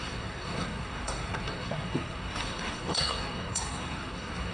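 Metal spoons and forks clinking against ceramic soup bowls while eating: scattered sharp clinks, the loudest a little past three seconds in.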